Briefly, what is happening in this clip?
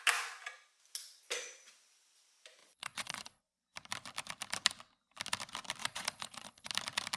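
Clicks and clacks of a hand-wired mechanical keyboard with unlubricated Cherry Brown switches.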